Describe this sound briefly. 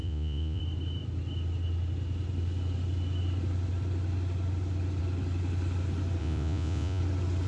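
Container freight train rolling past, its wagon wheels clacking over the rail joints.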